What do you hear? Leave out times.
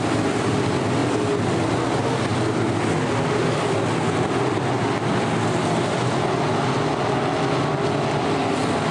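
A pack of IMCA Modified dirt-track race cars' V8 engines running hard at racing speed. Loud, dense, steady engine noise, its pitch wavering as the cars pass through the turns.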